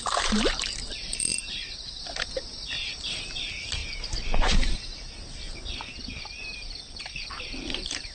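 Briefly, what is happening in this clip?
Steady high-pitched chirping of insects.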